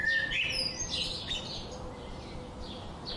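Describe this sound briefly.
Songbirds singing.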